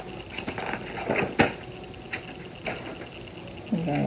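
Hands handling small objects on a table: a few light clicks and brief rustles, with one sharper click about one and a half seconds in.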